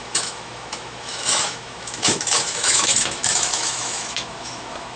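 A kitten's toy coil spring skittering and clattering against the hard bathtub, mixed with the kitten's claws scrabbling on the tub surface: a quick run of sharp clicks and scrapes, busiest in the middle and dying away near the end.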